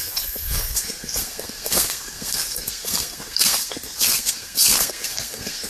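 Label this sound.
footsteps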